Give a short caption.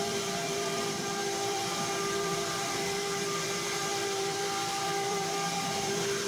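Stone CNC router's spindle running at a steady speed while the head travels along the gantry: a steady whine over a hiss.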